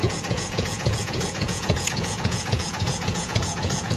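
4 hp Marna R1 single-cylinder inboard engine of a 21-foot wooden boat running steadily under way, heard on board as a slow, even low beat of several strokes a second.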